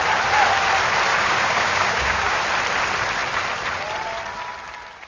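Crowd applauding, with a faint call or two over it. It fades out steadily to silence near the end.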